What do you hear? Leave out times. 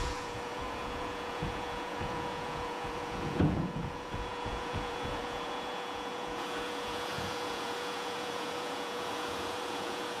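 Glass bead media blasting in a benchtop blast cabinet: the blast gun's compressed air hisses steadily, stronger and weaker in stretches as the gun is worked.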